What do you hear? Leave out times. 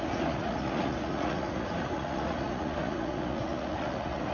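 Vintage electric tram running past on street track, a steady rumble of wheels and motor that slowly fades as it moves away.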